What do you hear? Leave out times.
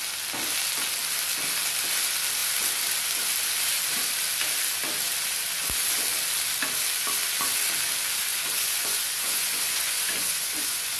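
Okra pieces sizzling in oil in a nonstick kadai while a spatula stirs and scrapes through them.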